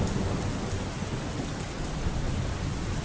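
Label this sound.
thunderstorm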